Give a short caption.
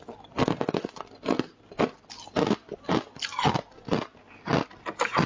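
Hard clear ice chunks being bitten and chewed.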